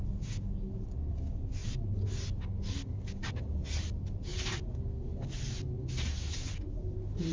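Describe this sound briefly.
Scissors cutting through cloth.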